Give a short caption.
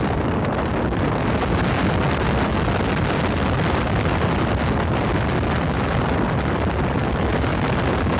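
A cruise boat's engine running steadily while under way, mixed with wind buffeting the microphone.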